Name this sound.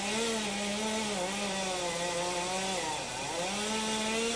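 chainsaw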